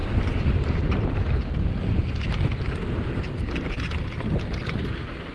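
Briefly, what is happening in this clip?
Wind buffeting a chest-mounted action camera's microphone while a mountain bike rolls fast down a dirt trail, with steady tyre and trail rumble and frequent sharp knocks and rattles from the bike over bumps.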